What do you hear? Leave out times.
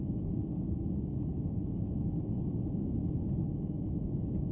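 Boeing 767 cabin noise in the climb after takeoff: a steady low roar of the jet engines and rushing air, with a faint steady whine above it.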